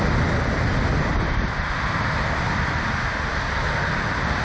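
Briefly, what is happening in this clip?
Wind noise on the microphone of a camera mounted on a Slingshot ride capsule, a steady rumble.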